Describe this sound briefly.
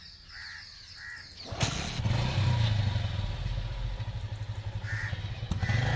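Crows cawing repeatedly.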